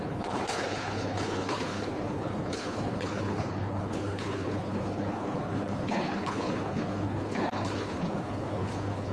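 Squash balls being struck, a dozen or so sharp knocks at irregular intervals, each ringing on in the court's echo, over a steady low hum.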